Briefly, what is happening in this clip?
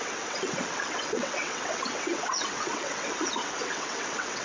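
Mountain stream running over rocks with a steady babble.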